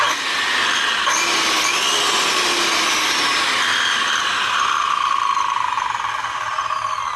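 DeWalt corded circular saw switched on with its lock-off button held, starting with a sudden click and whir and running free with no load. It then coasts down, its whine falling slowly in pitch and fading over several seconds.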